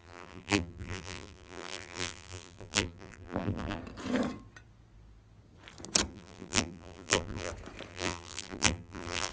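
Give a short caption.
Hands stretching, folding and squishing glossy white slime mixed with foam beads and sprinkles: sticky crackling and popping with many sharp clicks.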